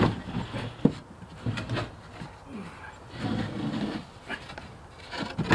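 A wooden bench board being lifted out of its place in a camper and handled. There are knocks and scrapes of wood on wood: a sharp knock about half a second in, a longer scrape in the middle, and a louder bump near the end.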